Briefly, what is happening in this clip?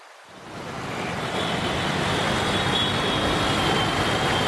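Busy city road traffic.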